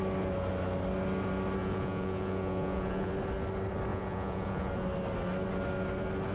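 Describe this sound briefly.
The two-stroke engine of a mini Superjet jet boat running steadily at speed over the rush of water.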